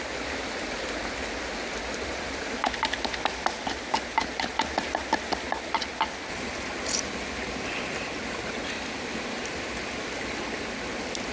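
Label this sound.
mortar and pestle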